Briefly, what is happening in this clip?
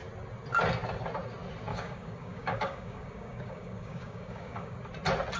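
Scattered clicks and knocks from the parts of an old CRT television being handled as it is taken apart.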